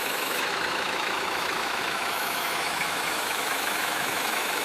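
Truck diesel engine idling steadily.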